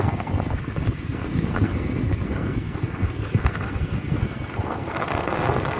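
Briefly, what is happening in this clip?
Wind buffeting a phone's microphone outdoors: a steady rumbling noise with no clear events.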